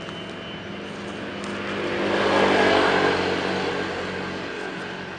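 A motor vehicle passing by off-camera: its engine and road noise swell over about a second, peak, then fade away over the next two seconds.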